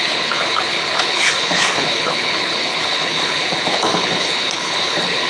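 Small clicks and taps of metal engine parts being handled as a piston is fitted onto a connecting rod in a two-stroke jet ski crankcase, with a couple of soft rustles, over a steady hiss with a faint high tone.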